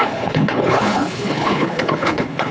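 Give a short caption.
Long-handled metal ladle stirring a large pot of chopped okra: repeated scraping strokes with sharp clicks where the metal knocks the pot.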